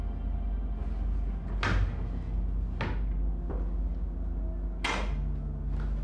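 A cardboard shipping box and a packed drum being handled during unboxing: a few sharp knocks and thuds, the loudest about one and a half and four and a half seconds in, over a steady low hum.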